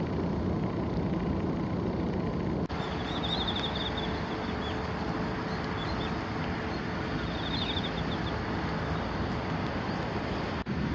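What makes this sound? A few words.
outdoor ambience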